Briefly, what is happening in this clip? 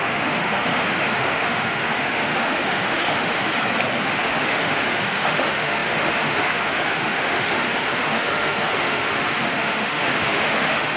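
Fast-flowing river rushing steadily past the bank.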